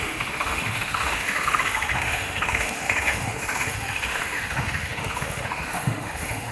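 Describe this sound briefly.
Tractor diesel engine running steadily at low revs.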